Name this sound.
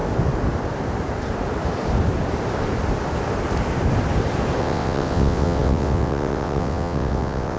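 ocean waves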